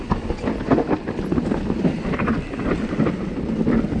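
Mountain bike clattering down a rough trail, with quick irregular knocks and rattles as the tyres and frame are shaken over the ground.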